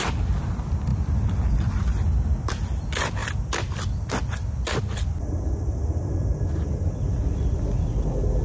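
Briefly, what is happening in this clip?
Metal tines of a long-handled garden cultivator striking and scraping through soil mixed with gravel and perlite.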